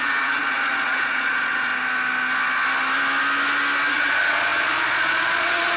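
Race car engine heard onboard, running hard with a rush of wind and road noise. Its pitch dips as the car goes through the turn, then climbs steadily as it accelerates out onto the straight.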